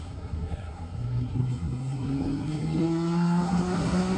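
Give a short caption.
Sports car engine accelerating past on a hillclimb course.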